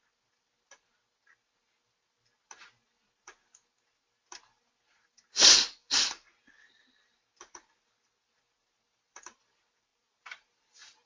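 Sparse faint clicks and ticks, with two louder short puffs of noise about half a second apart near the middle, picked up on an online-call microphone.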